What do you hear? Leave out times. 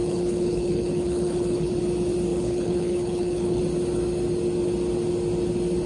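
Sandblasting cabinet running while the nozzle blasts abrasive grit onto a masked glass: a steady, unchanging hum with a hiss beneath.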